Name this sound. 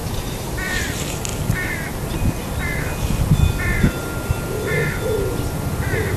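bird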